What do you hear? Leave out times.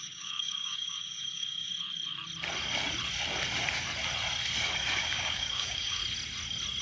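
A chorus of frogs calling, with a high continuous trill and rapid pulsed croaks.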